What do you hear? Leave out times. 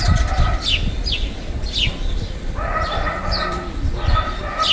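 Garden birds calling.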